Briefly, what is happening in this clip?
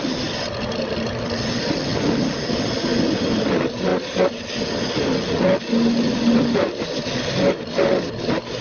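Turning chisel cutting a spinning maple block on an old Craftsman wood lathe.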